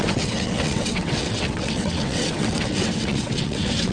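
Hands scraping and sifting through loose dry field soil, a steady rustle with small irregular clicks, while digging out a shallow metal-detector target.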